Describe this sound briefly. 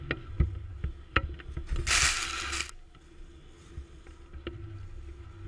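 Snowboard riding through deep powder.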